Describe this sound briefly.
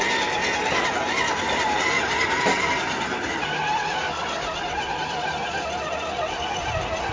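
Electric motor and gearbox of a scale RC Land Rover Defender crawler truck whining, the pitch wavering up and down with the throttle.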